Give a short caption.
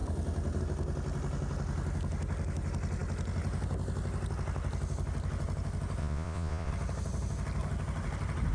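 Canal narrowboat's engine chugging steadily at low revs as the boat passes.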